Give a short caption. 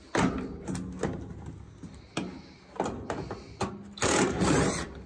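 A power driver on a long bit extension backs screws out of a front-load dryer's door hinge. It runs in a few short spells, with sharp knocks of the bit and tool against the metal.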